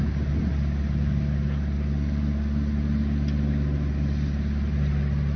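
Sailing yacht's inboard diesel engine running steadily under way, a constant low drone, with a hiss of wind and water over it.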